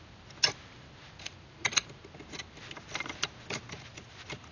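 Wrench tightening nuts on a metal bracket: a run of small, irregular metallic clicks and taps as the tool seats on the nuts and the hardware knocks against the bracket.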